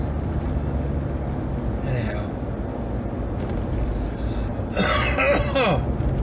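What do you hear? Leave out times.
Steady low hum of a car's engine and tyres heard from inside the cabin while driving.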